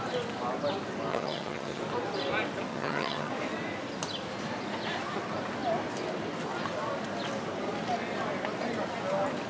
Provincetown, Ma, Commercial St., July 4th Weekend
Provincetown, Cape Cod, Commercial St.
3 July 2010, 16:30